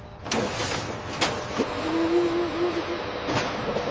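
Factory machinery sound: a rush of mechanical noise starts about half a second in, with a few sharp clicks and a short steady low hum in the middle.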